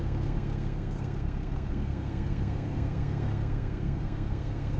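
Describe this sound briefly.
Isuzu KB300's 3.0-litre four-cylinder turbo diesel on a stock exhaust, heard from under the pickup while driving, over road and tyre noise.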